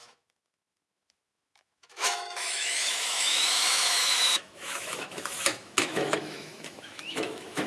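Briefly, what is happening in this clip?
Handheld circular saw with a fine-tooth wood blade cutting aluminum plate.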